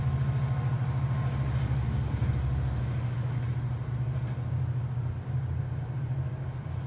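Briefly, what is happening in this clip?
Diesel train running, its deep engine rumble slowly fading as it draws away.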